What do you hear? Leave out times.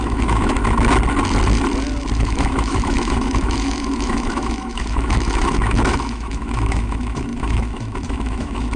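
Wind buffeting the microphone of a camera on a bicycle riding fast down a bumpy dirt trail, with the rattle of the bike over the ground.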